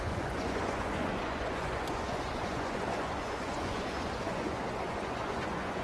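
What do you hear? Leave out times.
Stream water rushing steadily over rocks.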